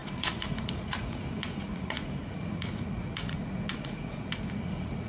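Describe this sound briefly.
Small T10 Torx key driving a screw into the turn-signal unit inside a car wing-mirror cap: irregular light clicks and ticks of metal on screw and plastic, with a few sharper ones, over a steady low hum.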